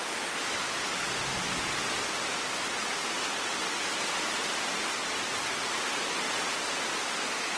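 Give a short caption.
Tropical rain falling steadily: an even, hissing downpour with no distinct drops standing out.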